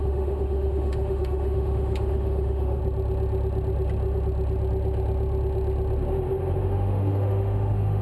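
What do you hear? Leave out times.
Light aircraft's piston engine and propeller running at low taxi power, heard from inside the cockpit as a steady drone with a constant hum.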